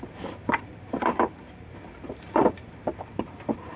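Hollow bamboo poles of a bench knocking under a person shifting his weight on them: a series of short, sharp wooden knocks, two close together a little after one second and the loudest about two and a half seconds in, with lighter clicks between.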